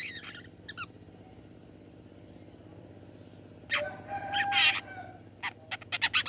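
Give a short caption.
Long-tailed shrike (cendet) calling in three clusters of short, sharp notes, with quieter pauses between the clusters.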